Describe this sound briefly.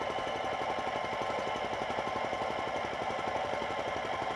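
An engine running steadily with a fast, even chatter that does not let up.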